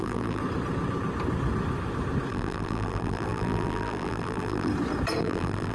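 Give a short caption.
An engine running steadily, with a handful of sharp knocks at uneven intervals.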